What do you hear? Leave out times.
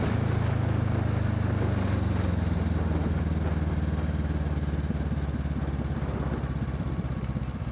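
Motorcycle engine heard on board while riding.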